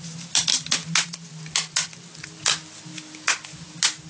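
Sharp plastic clicks and snaps, about a dozen at irregular spacing, as an extended battery and its back cover are fitted and snapped onto a Samsung Galaxy Nexus phone.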